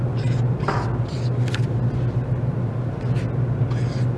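Marker tip scratching across paper in several short strokes, over a steady low hum.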